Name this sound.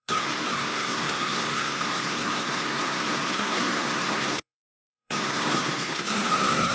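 rain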